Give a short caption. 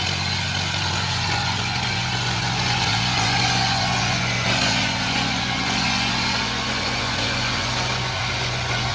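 Eicher 480 tractor's diesel engine running steadily under load, its pitch shifting slightly now and then, as it pulls a rotavator through wet, muddy ground, with the tiller's churning mixed in.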